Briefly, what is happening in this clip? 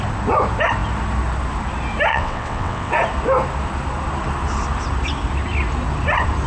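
A dog giving short, high yipping barks, about nine in all, in uneven groups of one to three.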